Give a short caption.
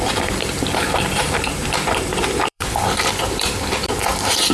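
Close-up bites and chewing of a fish-and-cheese burger with a thin fish patty.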